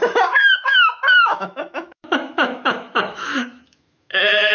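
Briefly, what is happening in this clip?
A man laughing hard in long fits, breaking into rapid runs of short bursts and high wavering squeals.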